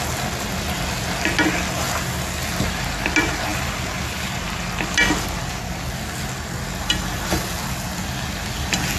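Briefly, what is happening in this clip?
Spinach sizzling in a hot pan while a wooden spatula stirs it, with scrapes and clattering knocks against the pan.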